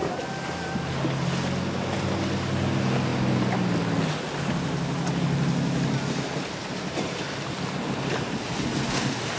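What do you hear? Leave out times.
Wind buffeting the microphone over choppy open water, with sea splash and rushing water throughout.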